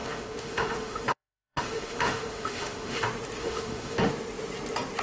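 Wooden spoon stirring and scraping fine breadcrumbs frying in oil in a metal frying pan, with irregular scrapes over a low sizzle as the crumbs take colour in the oil. The sound cuts out completely for a moment about one and a half seconds in.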